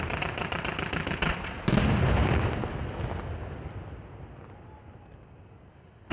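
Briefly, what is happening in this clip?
Aerial firework shells bursting: sharp bangs.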